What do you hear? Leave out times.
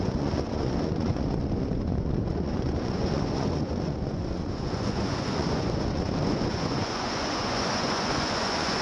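Airflow rushing over a camcorder microphone on a hang glider in flight: a loud, steady wind rumble.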